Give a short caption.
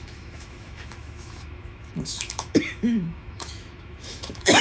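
A woman coughing and clearing her throat in three short bouts.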